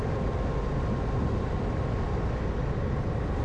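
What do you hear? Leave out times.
Steady road noise from a moving bicycle.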